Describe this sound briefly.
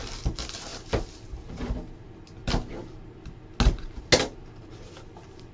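Leaf Trinity football hobby box being handled and opened by hand: irregular knocks and taps of cardboard on the table, with rustling and tearing of cardboard and packaging between them.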